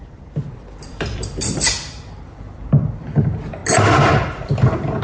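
Timber and a clamp being shifted on a wooden workbench: scraping slides, then a few knocks, the loudest a sharp knock about three and a half seconds in.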